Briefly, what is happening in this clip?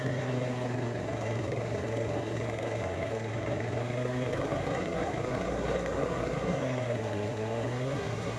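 Vehicle engine running steadily while driving.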